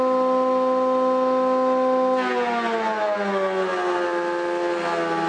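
JET JJP-8BT jointer/planer's 13-amp motor and cutterhead whining steadily, then dropping slowly in pitch about two seconds in as a 2x4 feeds into the planer and the cutting noise starts. The motor is bogging down under the load of the cut.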